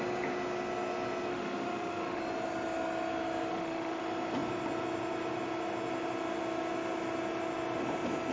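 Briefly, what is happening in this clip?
Faccin 4HEL3128 four-roll plate bending roll running under power.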